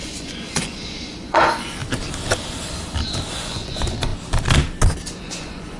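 A few knocks and thumps from handling close to the microphone: one sharp knock about one and a half seconds in is the loudest, with a cluster of smaller knocks and thumps near the end.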